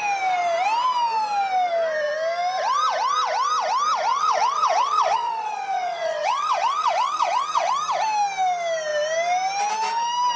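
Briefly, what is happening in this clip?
Several fire-apparatus sirens sounding at once.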